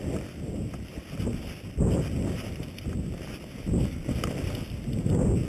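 Low rumbling road noise inside a moving car, then, from about one and a half seconds in, wind buffeting an action camera's microphone in irregular gusts.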